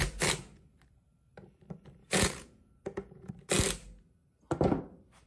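Sharp metallic clicks and knocks from the reassembled power steering pump of a 2004 Honda Accord and the tools being handled: a quick pair near the start, then single knocks about every second and a half.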